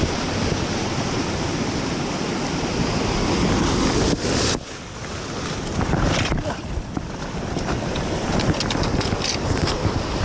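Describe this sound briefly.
Surf breaking and washing over coastal rocks, with heavy wind buffeting the microphone; the rush swells and eases.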